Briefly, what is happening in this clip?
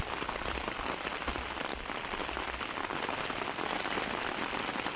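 Heavy rain falling steadily, a dense hiss of many fine drop hits.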